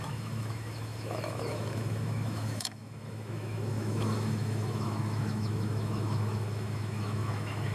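Outdoor background sound: a steady low hum with faint, short high chirps in small runs, and one sharp click about two and a half seconds in.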